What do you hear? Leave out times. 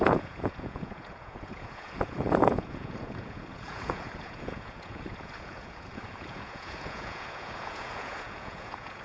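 Small sea waves breaking and washing over a pebble shore, with wind buffeting the microphone.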